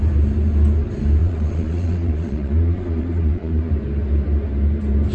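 Elevator car travelling down one floor: a steady low rumble with a faint hum. Near the end, a brighter clattering begins as the car arrives and the doors start to open.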